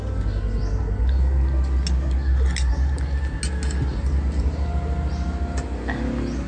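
Fork and spoon clinking and scraping against a plate while eating, several short sharp clicks, over a steady low rumble.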